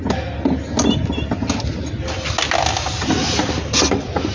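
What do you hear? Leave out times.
Hand-tool handling on a kids' electric ride-on car: scattered clicks, knocks and short scrapes of a screwdriver and metal parts against the plastic body and wheel gearbox.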